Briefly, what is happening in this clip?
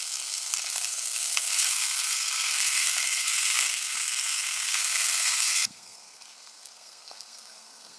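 Fish fillets sizzling loudly in hot oil in a frying pan, with tongs turning them.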